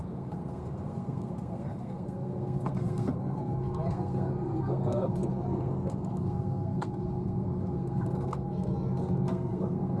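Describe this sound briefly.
Steady hum of an airliner cabin's air system with two held tones, under the chatter of boarding passengers.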